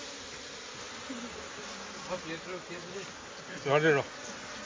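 Honey bees buzzing around a hive in a steady hum. A short, loud burst of a man's voice cuts in about four seconds in.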